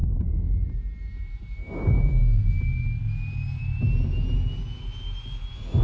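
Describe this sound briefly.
Military helicopters in flight, rotors and engines making a dense low rumble.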